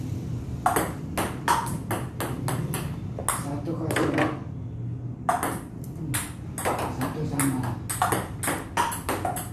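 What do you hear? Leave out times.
Table tennis ball in a rally, clicking off the paddles and the table in quick succession. The clicks come in two spells.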